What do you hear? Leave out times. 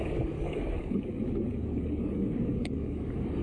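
A fishing kayak's motor running steadily, a low hum that swells and fades, with wind buffeting the camera microphone.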